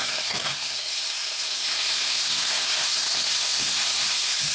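Chopped onion and tomato sizzling in hot ghee in a kadai, stirred with a slotted wooden spatula: a steady frying hiss under soft scrapes, with one sharp knock just under half a second in.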